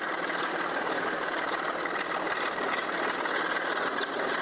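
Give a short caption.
Sulzer 6LDA28 six-cylinder diesel engine of a BR Class 25 locomotive working hard at full power on a climb, heard from the locomotive's side window as a loud, steady drone with mechanical rattle.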